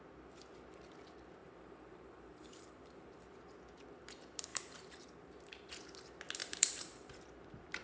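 Glitter slime being stretched and squeezed by hand. It is faint for the first few seconds, then gives a run of sharp wet clicks and pops from about halfway through, loudest just before the end.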